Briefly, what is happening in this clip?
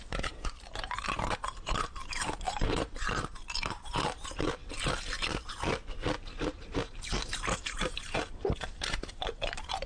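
A person biting and chewing hard ice.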